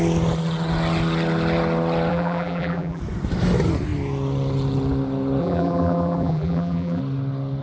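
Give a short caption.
A BMW hatchback race car passes close at full throttle and pulls away down the straight, its engine note held steady.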